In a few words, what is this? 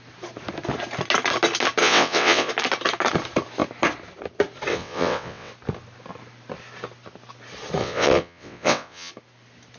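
paper slips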